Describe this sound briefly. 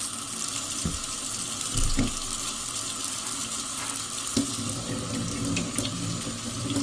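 Kitchen tap running steadily into a stainless steel sink while a wooden cutting board and a knife are rinsed under the stream. A few sharp knocks and clinks break through the water.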